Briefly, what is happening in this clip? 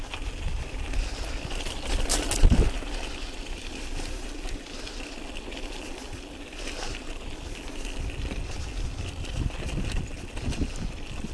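Wind rumbling on the microphone of a moving bike.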